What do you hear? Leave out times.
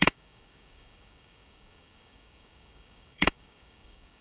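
Computer mouse button clicked nine separate times at uneven intervals, each a sharp press-and-release tick.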